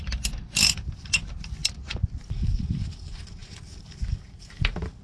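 Ratchet clicking as a 14 mm hex socket unscrews the already-loosened drain plug of a Mercedes W124 differential: a run of quick metallic clicks for the first two seconds, then a quieter stretch and a few more clicks near the end.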